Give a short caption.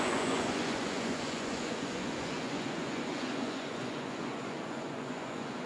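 Passenger train rolling across a steel truss railway bridge, a steady rumble of wheels on the bridge that gradually fades as the train draws away.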